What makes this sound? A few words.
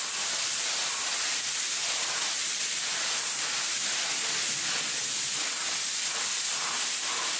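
spray gun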